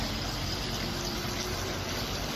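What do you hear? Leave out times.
Heavy diesel truck engines running steadily at low revs as trucks move slowly close by.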